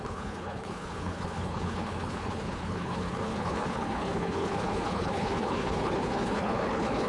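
Van engines running steadily as snow-covered vans drive slowly past, the hum growing gradually louder toward the end as they come close.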